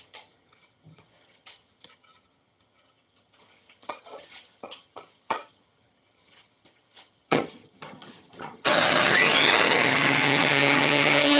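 Scattered light knocks of wood pieces being handled, then about three-quarters in a workshop power tool's motor is switched on, its whine rising as it spins up into a loud, steady rushing run.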